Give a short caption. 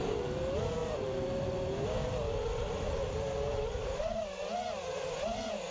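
The four 2650kV brushless motors and propellers of a custom FPV quadcopter whining, heard from on board. The pitch rises and falls as the throttle changes.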